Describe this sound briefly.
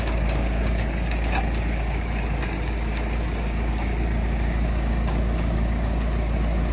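A tractor engine idling steadily, with occasional sharp cracks of twigs and branches snapping underfoot.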